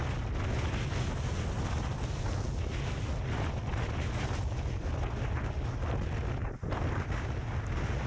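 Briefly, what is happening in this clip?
Strong wind on an action camera's microphone: a loud, unbroken deep rumble under a hiss.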